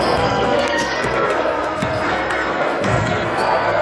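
Basketball dribbled on a hardwood gym floor, a handful of irregular bounces, under voices from players and spectators in the gym.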